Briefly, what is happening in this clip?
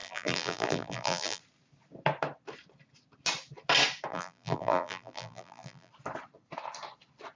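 Plastic wrapping and card packaging crinkling and tearing in irregular bursts, with scattered clicks, as an Upper Deck Black hockey card box is unwrapped and its packs are opened.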